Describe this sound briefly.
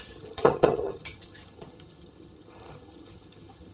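Spaghetti and mackerel sizzling in a frying pan while being stirred and tossed with a slotted spoon. A handful of sharp knocks of the utensil against the pan.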